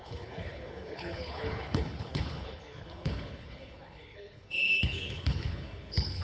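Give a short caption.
Players' voices and scattered sharp thumps of a ball bouncing on a hardwood gym floor between volleyball rallies, with a few short high squeaks.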